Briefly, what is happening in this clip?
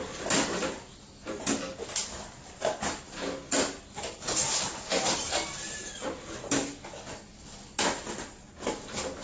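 Irregular crinkles and clacks of plastic popcorn packets being handled and worked through a small hand-operated sealing machine.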